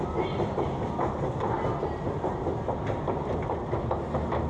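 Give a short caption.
Long, deep metro escalator running, a steady mechanical rumble and rush.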